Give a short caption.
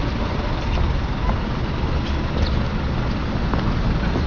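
City street traffic: a steady low vehicle-engine noise with road noise underneath.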